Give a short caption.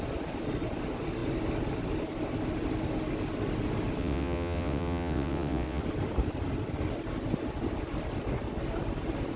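Steady engine drone and road noise heard from inside a bus cabin while it is driven.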